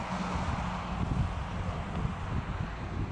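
Boeing 737-800 on final approach, its two CFM56-7B jet engines giving a steady jet hiss with a low hum that fades about halfway through, and wind buffeting the microphone.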